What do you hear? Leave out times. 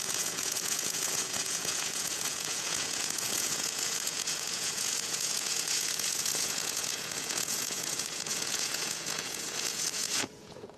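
Stick-welding arc crackling steadily as a rod runs a bead on a thick steel wear plate.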